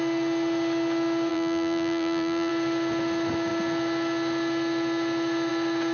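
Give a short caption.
Wood-Mizer WM4500 bandsaw sawmill running with a steady mechanical hum and whine.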